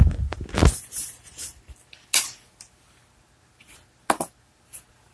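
Low rumble of a phone being handled, then a few sharp isolated clicks: a strong one about a second in, the loudest about two and a half seconds in, and three fainter ones near the end.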